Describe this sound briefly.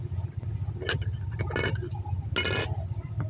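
Rusty metal door hinges clinking and knocking on a concrete floor as they are handled and set down.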